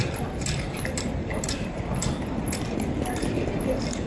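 Footsteps clicking on a hard floor at walking pace, about two steps a second, over a low murmur of people's voices. A single sharp knock right at the start is the loudest sound.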